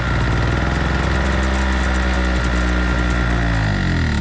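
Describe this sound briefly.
Chicago Electric 800-watt two-stroke portable generator engine running.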